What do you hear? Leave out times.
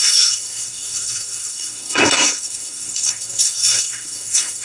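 A slotted spatula stirring and tossing vegetables in a cooking pan.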